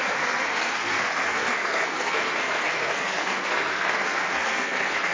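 Steady, dense applause from a crowd of people clapping.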